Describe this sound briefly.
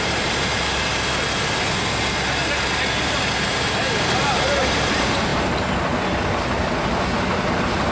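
Fire engines' engines running steadily, a dense continuous mechanical noise with a low hum, while indistinct voices carry in the background.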